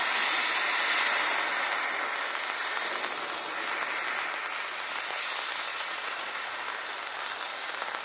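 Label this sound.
rain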